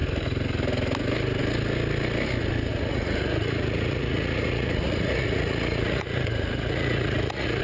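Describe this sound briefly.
Dirt bike engine running steadily at trail-riding pace, with a few sharp knocks as the bike rides over the rough trail.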